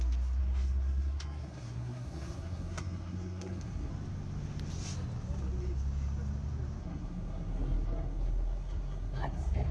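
Engine and drivetrain of a MAN ND 313 double-decker bus under way, heard from the passenger deck: a steady low drone that changes level in steps a few times as it drives.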